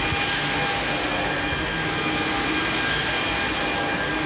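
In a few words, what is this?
vacuum cleaner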